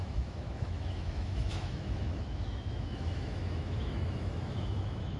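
Airbus A320neo jet engines on final approach, heard from a distance as a steady low rumble with a faint high whine above it.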